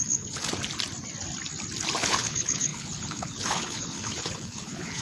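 Shallow water splashing and sloshing at a lake's edge as a hooked fish is lifted out by hand, with scattered short splashes and rustles.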